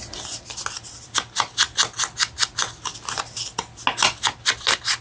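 Ink blending tool worked around the edge of a paper journal card: a rapid run of short scratchy strokes, about five a second, setting in a little under one and a half seconds in after a few scattered ones.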